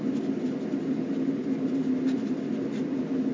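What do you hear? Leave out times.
Paintbrush working oil paint on a linen panel: faint scratchy strokes and a few light taps.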